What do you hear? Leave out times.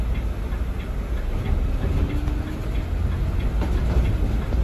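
Steady low rumble of road and engine noise inside the cab of a large vehicle, apparently a bus, driving on wet roads in the rain. A faint hum rises and fades a few times.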